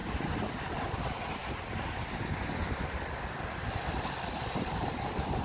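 Sea waves breaking and washing up a sandy beach, a steady surf hiss, with wind rumbling on the microphone.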